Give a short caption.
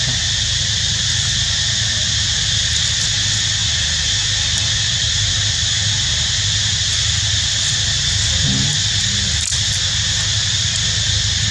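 A steady high-pitched insect chorus, such as cicadas, drones without a break over a low rumble. About four short sharp clicks stand out.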